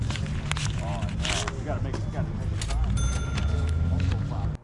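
Open-air market background: distant voices over a low rumble of wind on the microphone, with scattered clicks. About four and a half seconds in, it cuts off abruptly to a faint low hum.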